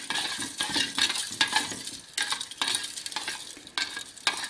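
Metal teaspoon stirring in a small glass bowl, scraping and clinking against the glass in quick, even strokes about twice a second, with a faint ring from the glass: nigari (magnesium chloride) being dissolved in a little water.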